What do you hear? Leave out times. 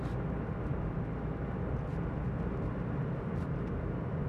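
Car driving at road speed: a steady rumble of tyre and wind noise.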